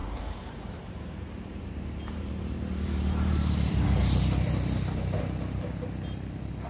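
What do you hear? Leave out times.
A heavy motor vehicle's engine running close by.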